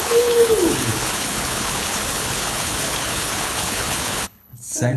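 Heavy rain pouring steadily, cutting off suddenly about four and a half seconds in. A short call that falls in pitch is heard in the first second.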